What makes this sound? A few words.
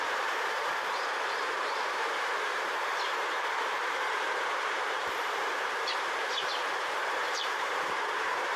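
sparrow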